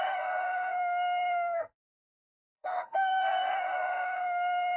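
Rooster crowing twice, each crow a long call of about two and a half seconds, with about a second's pause between them.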